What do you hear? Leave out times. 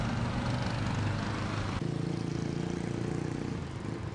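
Road traffic: engines of passing cars and motorcycles running.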